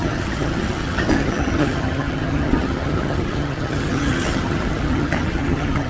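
Steady low rumble of vehicles in city street noise, with a faint hum and a few light clicks.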